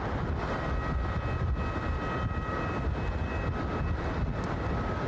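Strong sea wind buffeting the microphone in a loud, steady rumble, with several steady whistling tones from a set of Vietnamese kite flutes (sáo diều) sounding together over it.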